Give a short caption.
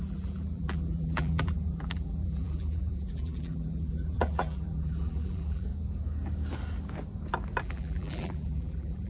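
Scattered wooden knocks and clicks as tools and a small water oak fireboard are handled on a wooden bench.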